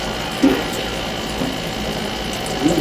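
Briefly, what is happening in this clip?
A steady hum.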